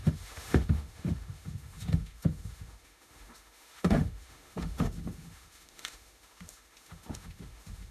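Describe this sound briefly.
Split firewood being handled and pulled from a stacked pile: irregular knocks and thumps of logs against one another.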